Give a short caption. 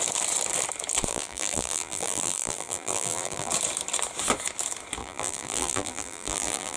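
Clear plastic bag crinkling as a clear-parts sprue from a plastic model kit is worked out of it, with several sharp crackles.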